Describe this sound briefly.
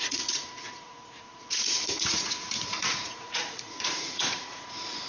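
Dog's claws clicking irregularly on a hardwood floor as it moves about, in two busy spells, over a faint steady high tone.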